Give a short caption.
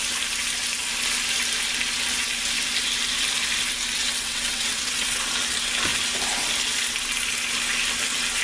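Raw bacon strips frying in an enameled cast-iron skillet: a steady sizzling hiss with faint pops as more strips are laid into the hot fat. A faint steady hum runs underneath.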